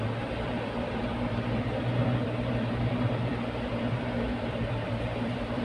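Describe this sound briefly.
Truck's diesel engine running steadily while driving, heard from inside the cab, with a low drone that swells a little now and then.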